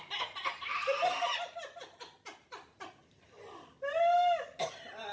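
Women laughing hard: breathy bursts of laughter, then a quick run of short laughing pulses, then one long high cry that rises and falls about three-quarters of the way through.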